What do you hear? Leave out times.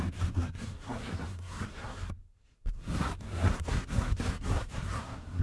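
Close-mic rubbing and scratching right on the microphone, heavy with low rumble: irregular crackles and thumps from fingers on the mesh grille.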